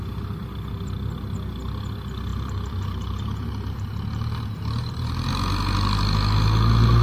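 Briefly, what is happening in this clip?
Kubota M6040SU tractor's four-cylinder diesel engine running steadily under load while pulling a disc harrow through mud.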